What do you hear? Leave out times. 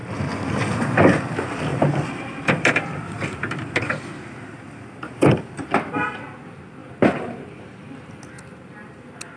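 Automatic roller-type swing gate opener driving a double metal gate open, with scattered sharp knocks and clicks from the gate.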